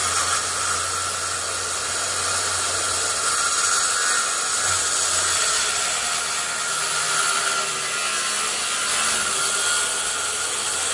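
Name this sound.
circular saw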